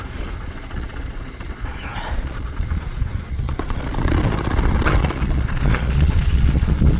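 S-Works Demo 8 downhill mountain bike rolling over paving slabs and then descending a concrete stair set: a steady low rumble of tyres with sharp knocks and rattles as the wheels hit the steps, getting louder and more frequent in the second half.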